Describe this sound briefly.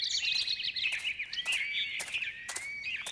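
Birdsong ambience of many small birds chirping and trilling, with quick sharp clicks among the calls.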